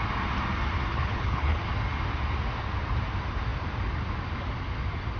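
Steady outdoor background noise: a low rumble with an even hiss on top, unchanging throughout.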